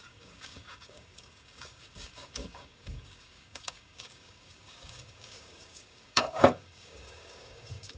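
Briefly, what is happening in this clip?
Gloved hands working a display cable connector on the back of a laptop LED panel.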